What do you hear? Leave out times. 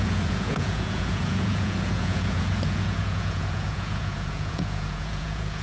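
A long-handled digging tool chopping into earth and tree roots around a trunk.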